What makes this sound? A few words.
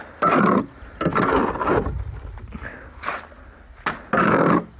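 shovel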